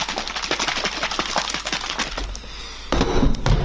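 Rapid crackling of thin plastic food packaging being crinkled and pulled open by hand, followed about three seconds in by a louder burst of knocks and rustling.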